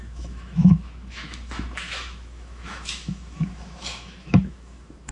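Camera being picked up and carried: handling bumps on the microphone, the loudest about half a second in, a sharp knock about four and a half seconds in, and faint rustling between.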